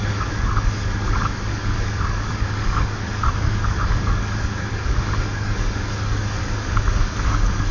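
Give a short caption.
Dive boat under way at speed: its engine drones steadily under the rushing hiss of the wake and spray.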